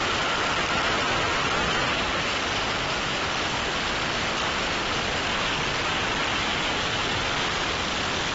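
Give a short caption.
Loud, steady rush of wind and road noise on a camera mounted on the rear wing of a Porsche 911 travelling fast on a race track.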